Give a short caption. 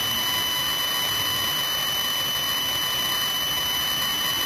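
A steady high-pitched whine with evenly spaced overtones over a constant hiss, unchanging throughout.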